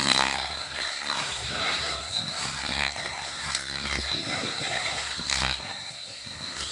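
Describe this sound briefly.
Align T-Rex 700E DFC electric RC helicopter flying aerobatics: rotor blade rush in repeated surges over a steady high whine.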